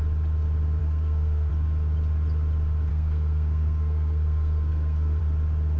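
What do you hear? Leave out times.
Tractor engine running steadily, heard from inside the cab as a loud, even drone.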